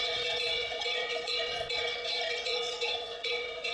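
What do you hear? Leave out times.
Many bells on a grazing flock of sheep clanking at once, in an irregular jangle with a lasting ring.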